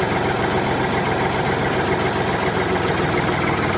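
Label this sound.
tractor engine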